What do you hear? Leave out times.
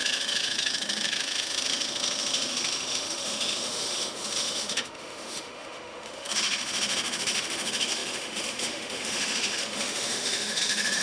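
Turning tool cutting a spinning boxwood blank on a belt-driven wood lathe: a continuous rasping cut as shavings peel off.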